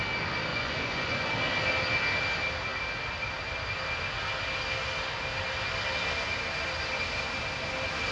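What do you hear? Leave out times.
Boeing C-17 Globemaster III's four Pratt & Whitney F117 turbofans spooling up to takeoff power.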